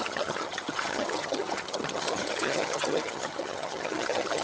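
Shallow river riffle running over rocks, with small splashes from a hooked brown trout being played at the surface.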